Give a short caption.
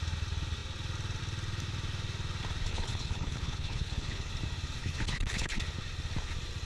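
Bajaj Pulsar 200 DTSI's single-cylinder engine running at low speed while the bike rides in slow city traffic, a steady pulsing rumble.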